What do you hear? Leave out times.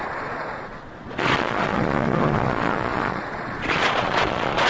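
Rushing airflow buffeting the action camera's microphone on a tandem paraglider in a steep banked turn. It is a loud, steady rush that swells into stronger gusts several times.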